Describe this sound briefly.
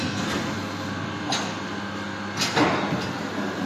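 Ride-on toy excavator running with a steady mechanical hum as its arm and bucket move, with several sharp clatters as the bucket digs into and drops black play pieces in the bin.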